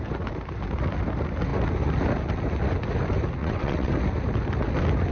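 Rush of wind over the microphone and the low rumble of an Indian Railways passenger coach running at speed, recorded from the coach's open door or window, with scattered brief clicks through the steady noise.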